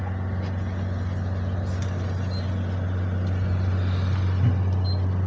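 Steady low hum under faint background hiss, with no distinct events.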